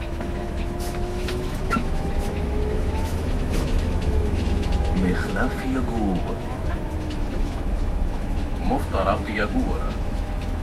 yagur junction - bus ambience
inside a walking bus, bus stop announcing sounds, someone getting out, and beatbox attempts